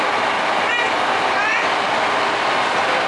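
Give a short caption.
Cats meowing.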